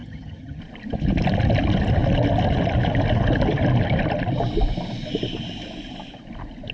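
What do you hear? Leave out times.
Scuba regulator breathing underwater.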